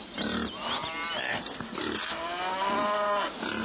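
Recorded cow mooing in one long drawn-out call about two seconds in, among several shorter animal calls.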